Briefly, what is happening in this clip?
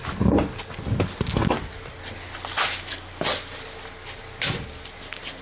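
Impact wrench run in short bursts on a wheel's lug nuts, with metallic clinks and rattles of nuts and socket in between.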